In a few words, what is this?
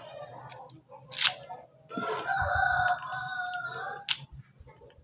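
rooster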